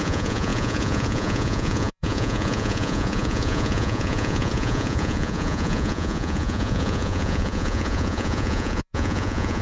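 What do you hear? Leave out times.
Harley-Davidson motorcycle engine on a 1927 home-built light plane running steadily on the ground, driving its propeller with a loud, continuous drone.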